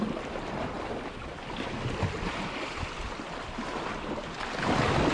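Sea surf washing in, with wind on the microphone; a wave surges louder near the end.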